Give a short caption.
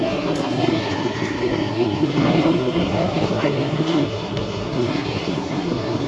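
Siemens/Matra VAL 208 rubber-tyred automated metro running between stations, heard from inside the car.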